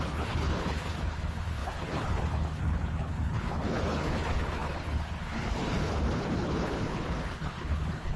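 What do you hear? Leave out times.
Small ocean waves breaking and washing up the sand in repeated swells, with wind buffeting the microphone as a low rumble underneath.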